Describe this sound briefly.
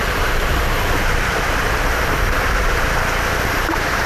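Steady rushing of water at a lake spillway, an even hiss with a low rumble beneath it.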